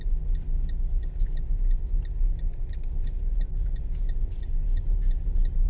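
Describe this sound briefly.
Car driving over cobblestone paving, heard from inside the cabin.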